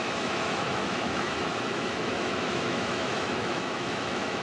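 Hurricane-force wind rushing over the camcorder microphone, a loud steady noise with no break.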